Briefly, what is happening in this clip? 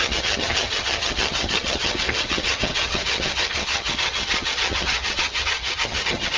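Stanley SharpTooth hand saw cutting down through a block of packing foam, its teeth rasping in fast, even back-and-forth strokes.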